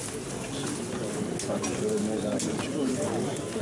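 Low murmur of a crowd of men's voices with a dove cooing, and two sharp clicks about a second apart in the middle.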